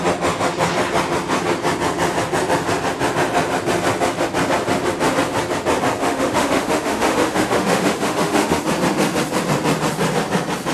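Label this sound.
steam locomotive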